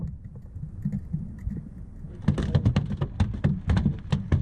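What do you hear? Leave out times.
A freshly landed halibut flopping on a boat's deck.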